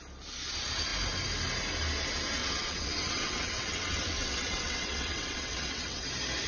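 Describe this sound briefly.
CNC plasma cutter's torch cutting steel plate: a loud, steady hiss of the plasma arc and air jet.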